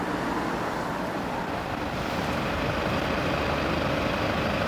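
A steady, dense rush of noise with a low rumble, like road traffic.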